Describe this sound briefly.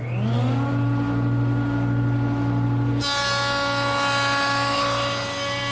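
Woodworking jointer switching on and spinning up to a steady motor hum.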